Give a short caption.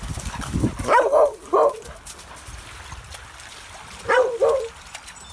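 A dog barking.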